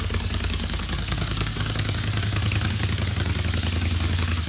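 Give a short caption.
CFMoto ZForce 950 Sport side-by-side's V-twin engine idling steadily with a low, even hum.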